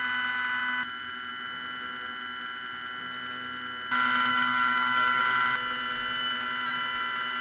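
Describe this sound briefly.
Stepper motor driving a homemade circular camera slider, running with a steady whine of several tones that settles just after ramping up in pitch.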